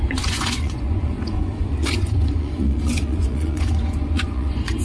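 Dry compost crumbling and pattering as it is scattered by hand onto the soil of a plant pot, heard as several short rustles over a steady low rumble.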